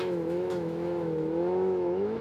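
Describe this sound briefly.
Rally car engine running hard under power.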